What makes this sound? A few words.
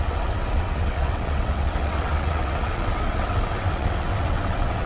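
truck engine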